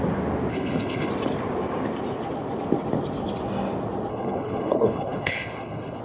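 Hands rubbed briskly together, a quick, even rasping for a few seconds, then a single sharp click.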